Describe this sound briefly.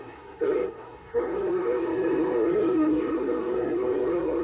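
Passenger-train air horns at a grade crossing.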